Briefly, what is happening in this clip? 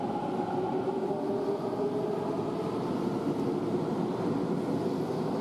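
Hanshin electric commuter train pulling out and accelerating along the platform. Its motors whine in a tone that climbs steadily in pitch over the rumble of the wheels on the rails.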